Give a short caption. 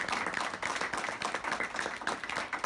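Small audience applauding: a roomful of people clapping their hands steadily, with many sharp claps overlapping.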